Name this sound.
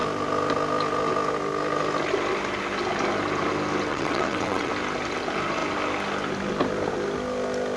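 appliance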